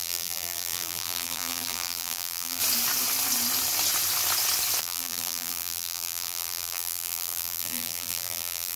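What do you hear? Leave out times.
Small whole fish frying in hot oil in an iron kadai, a steady hissing sizzle.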